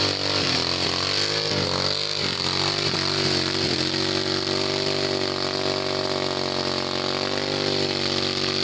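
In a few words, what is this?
motorcycle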